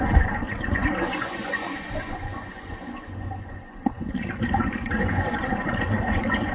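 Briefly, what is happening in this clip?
Scuba diver's regulator breathing heard underwater.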